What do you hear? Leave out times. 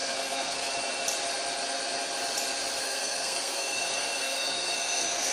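Doosan CNC lathe running with its spindle turning: a steady machine whir with several high, even tones and a few faint ticks.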